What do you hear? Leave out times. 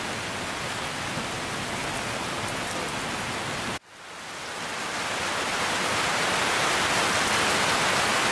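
Steady hiss and roar of breaking surf and whitewater.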